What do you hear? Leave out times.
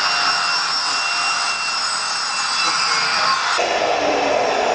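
DeWalt abrasive chop saw cutting through galvanized steel tubing.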